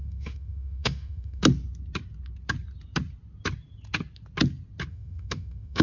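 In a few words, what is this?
blade chopping wood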